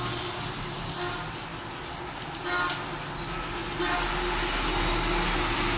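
Street traffic: a steady engine rumble that grows louder about halfway through as a vehicle passes, with two short horn toots about a second apart near the middle.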